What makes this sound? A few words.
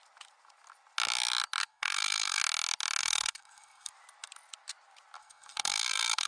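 casting sand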